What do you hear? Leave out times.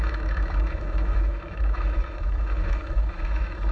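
Wind rushing over an action camera's microphone on a moving fixed-gear bicycle, mixed with road and tyre noise: a loud, steady low rumble.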